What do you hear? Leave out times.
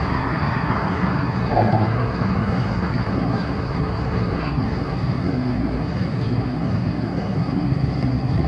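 Steady hum of distant road traffic, with a constant thin high whine over it and a couple of brief soft low sounds.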